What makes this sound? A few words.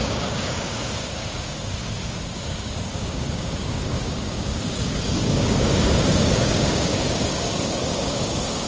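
ocean waves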